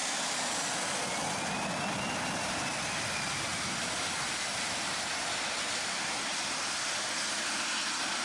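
Embraer EMB 505 (Phenom 300) business jet's twin turbofan engines running at taxi power as it taxis away: a steady rushing hiss, with a faint whine that rises and then falls in pitch about one and a half seconds in.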